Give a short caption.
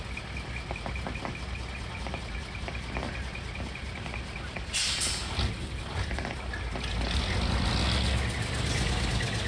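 Heavy diesel trucks running at low speed as they roll slowly past.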